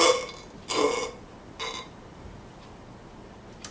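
A man burping three times in quick succession, each burp shorter and quieter than the last.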